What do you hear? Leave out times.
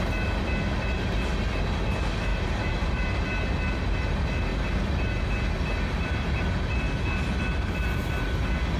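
Freight train of covered hopper cars rolling past: a steady rumble of wheels on rail, with a faint steady high ringing above it.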